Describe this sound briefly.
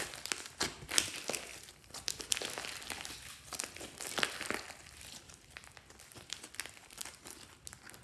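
Slime being squished and stretched by hand: fluffy white-and-blue slime with small beads in it gives irregular crackling, popping squishes as air pockets burst.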